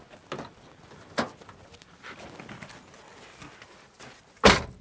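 A few light knocks and steps, then a car door slammed shut with a loud, solid thunk near the end, followed by a second, softer thump.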